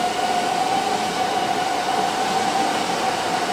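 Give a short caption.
Five-axis CNC router running as its head moves across the machine.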